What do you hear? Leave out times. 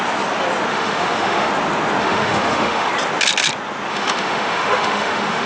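Steady street and traffic noise, broken by sharp camera-shutter clicks.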